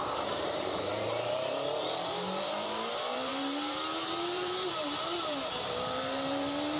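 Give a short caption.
Suzuki RF900's inline-four engine accelerating hard through the gears.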